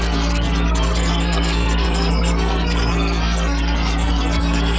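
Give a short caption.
Steady low hum with an even hiss, unchanging throughout: the background noise of an old film soundtrack.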